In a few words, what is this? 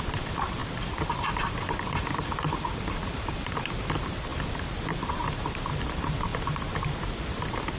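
tennis racket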